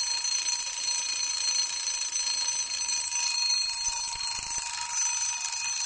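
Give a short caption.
Round Star mechanical wind-up alarm clock's bell alarm going off: the clapper rings the bell continuously.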